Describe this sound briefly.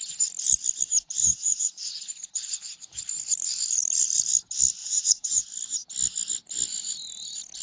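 Nestling birds begging, a cuckoo chick among them: high-pitched peeping, dense and continuous for most of the time.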